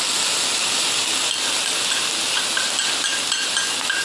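Stir-frying in a wok: a steady sizzle of meat, squid and cabbage frying in oil with curry powder. From about one and a half seconds in, a metal spatula clacks against the wok about three times a second as the food is tossed.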